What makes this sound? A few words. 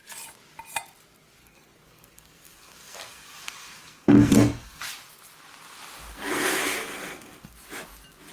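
whisk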